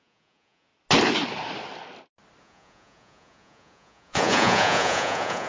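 Two shots from a Glock 20 10mm pistol, about three seconds apart, each a sharp crack trailing off in echo. The first is cut short; the second rings out for about two seconds.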